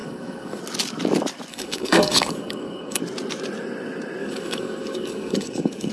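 Footsteps on gravel and handling rustle while walking along a semi truck, over a steady low background noise. One sharp knock about two seconds in is the loudest sound.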